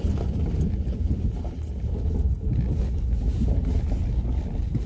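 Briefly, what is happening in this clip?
Honda Ridgeline pickup heard from inside the cab, driving over a snowy, rutted dirt track: a steady low rumble of tyres and drivetrain.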